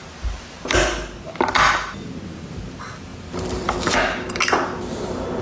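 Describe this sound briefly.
Kitchen handling sounds: a refrigerator opened and containers taken out, the snap-lock latches of a glass food container's lid clicked open, and a fork clinking on a ceramic plate. Several separate sharp clicks and knocks.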